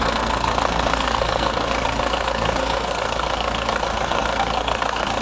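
Mitsubishi Fuso mid-range truck's diesel engine idling steadily.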